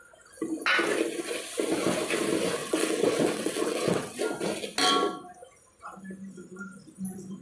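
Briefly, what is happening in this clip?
Metal spoon stirring and scraping curd through fried onions in a hammered aluminium pot.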